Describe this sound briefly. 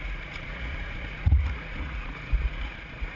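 Dirt bike engine running under way on a rough, rocky trail, with many irregular heavy thumps and jolts as the bike crosses bumps and ruts.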